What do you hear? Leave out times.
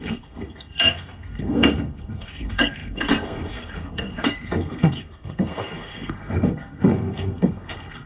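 Scattered clinks and scrapes of metal plates and a spoon as several people eat rice and curry, a few of the clinks sharp and ringing.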